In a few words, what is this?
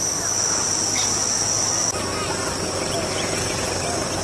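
insect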